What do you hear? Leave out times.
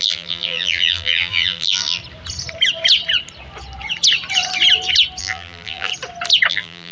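A mixed flock of rose-ringed parakeets and house sparrows calling while feeding.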